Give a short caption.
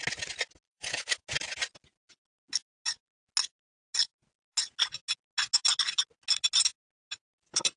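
Knife dicing plums on a wooden cutting board.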